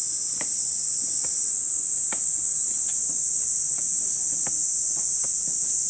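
Steady high-pitched insect chorus with scattered light clicks and taps.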